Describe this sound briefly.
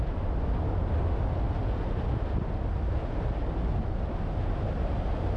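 A car driving: steady tyre rumble and wind noise, heaviest in the low end, with no sudden events.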